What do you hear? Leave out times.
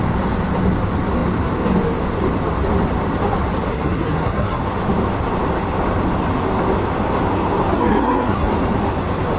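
Nishitetsu Tenjin Ōmuta Line limited express train running, heard from inside the passenger car: a steady low rumble of wheels on rails and running gear, with an even hiss above it.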